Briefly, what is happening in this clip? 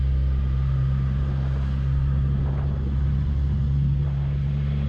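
Motorcycle engine running steadily as the bike climbs a winding mountain road, its pitch shifting with the throttle.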